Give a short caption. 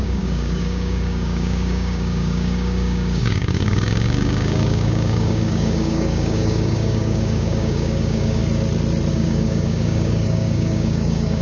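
Toro Proline 60-inch commercial mower with a blower attachment running steadily at working speed while collecting leaves.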